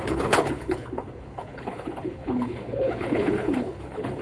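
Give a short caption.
Domestic pigeons cooing over and over.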